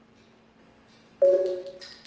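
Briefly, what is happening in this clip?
XBMC media-center menu navigation sounds: a series of short clicks as the selection steps through the menu list.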